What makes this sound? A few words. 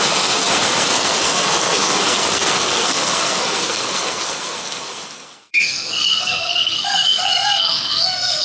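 rain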